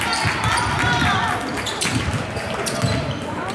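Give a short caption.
Several basketballs bouncing irregularly on a gym floor during warm-up shooting, with short high squeaks and the chatter of spectators echoing in a large gym.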